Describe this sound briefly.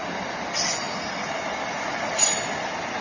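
Freight train cars rolling steadily past.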